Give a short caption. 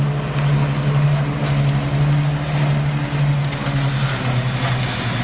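Ride-on lawn mower engine running steadily under load as its deck blades mulch blackberry brush.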